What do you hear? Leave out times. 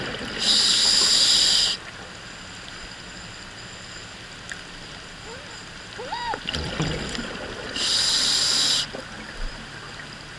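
A scuba diver breathing through a regulator underwater, six breaths at a slow, uneven pace.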